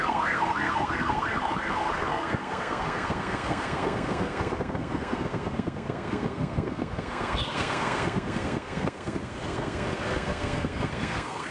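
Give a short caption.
A vehicle siren in fast yelp mode.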